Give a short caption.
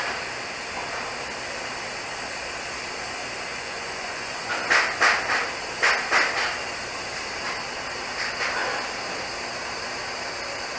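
TIG welding arc on a pipe joint, a steady hiss.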